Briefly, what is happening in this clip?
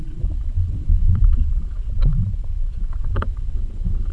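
Underwater rumble picked up by a submerged camera: a steady deep rumble of moving water, with a few scattered faint clicks.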